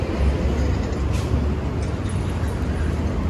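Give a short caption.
City street traffic noise, loud, with a low rumble of passing vehicles.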